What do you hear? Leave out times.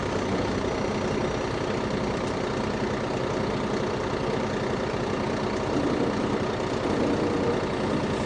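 Engine of heavy driveway equipment running steadily with a deep hum.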